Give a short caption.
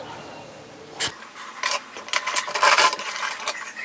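Heavy sterling silver chain bracelet being handled on a wooden bench.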